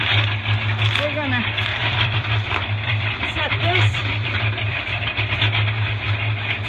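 An engine running steadily with a low, evenly pulsing hum, with a few faint clicks.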